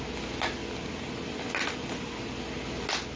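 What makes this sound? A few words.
eating toast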